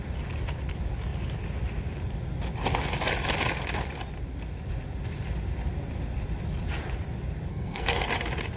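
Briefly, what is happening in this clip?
Paper burger wrappers crinkling as the wrapped burgers are handled and set down, in three short bursts.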